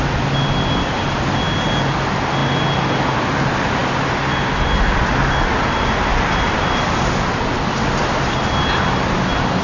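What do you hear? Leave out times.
Road traffic on a wet city street.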